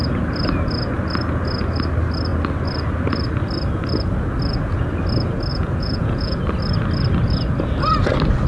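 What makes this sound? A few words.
insect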